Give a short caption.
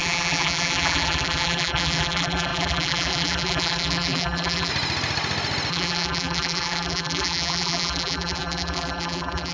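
Miniature railway locomotive's horn sounding three short toots.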